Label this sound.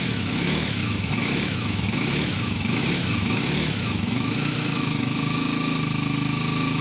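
motorcycle engine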